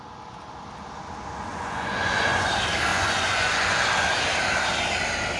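Passenger train passing at speed. The sound rises as it approaches, is loudest from about two seconds in, then starts to fade as it goes by.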